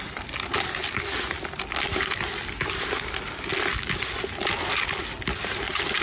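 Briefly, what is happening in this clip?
Hands working cold carp-fishing dango bait.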